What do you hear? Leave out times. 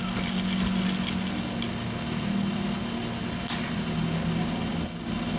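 Paring knife scoring and cutting into a cantaloupe's rind: faint scattered scratches and small clicks.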